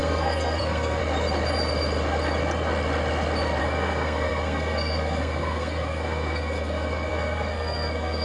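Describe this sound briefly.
Caterpillar D6D crawler tractor's diesel engine running under steady load while pulling a moldboard plough through the soil: a steady low drone with scattered high metallic squeaks from the steel tracks.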